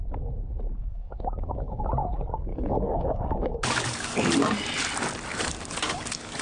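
A bass thrashing and splashing as it is scooped into a landing net at the boat's side, with water sloshing. The sound is muffled with a low rumble for the first few seconds, then clearer, with the loudest splashes near the middle.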